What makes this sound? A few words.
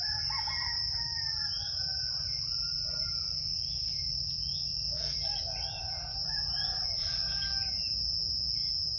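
rooster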